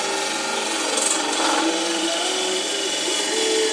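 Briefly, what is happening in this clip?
Wood lathe running while a turning tool cuts a long, thin wooden spindle: a steady scraping hiss of the cut.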